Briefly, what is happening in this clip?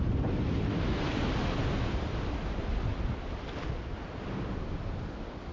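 Icebreaker's bow breaking through sea ice and shoving the broken floe aside.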